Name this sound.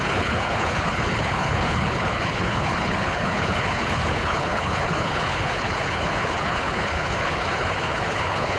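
stream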